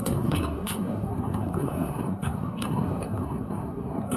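Close-up eating sounds: chewing, with a few sharp little clicks as cooked sea snail shells are handled and the meat is picked out with a toothpick.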